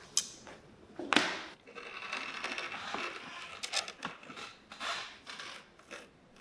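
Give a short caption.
Glued-on outsole being pried and torn off a boot, with scattered tearing sounds and sharp knocks.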